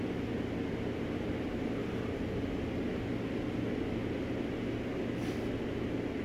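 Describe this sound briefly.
Steady, loud machine drone: a low hum under an even rushing noise, unchanging throughout.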